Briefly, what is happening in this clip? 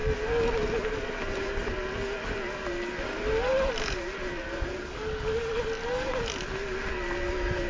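Electric mountain bike motor whining, its pitch rising and falling as the rider pedals and changes speed, over the rumble and rattle of tyres on a rocky dirt trail.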